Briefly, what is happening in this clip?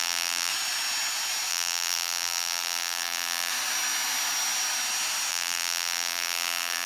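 Handheld electric paddle mixer running steadily with a high motor whine, its PVC-pipe shaft churning foam into cement slurry to make aircrete.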